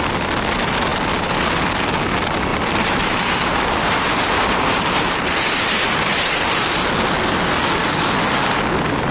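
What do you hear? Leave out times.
A motorcycle riding at speed on the road: steady, loud wind rush over the microphone mixed with the bike's running and road noise.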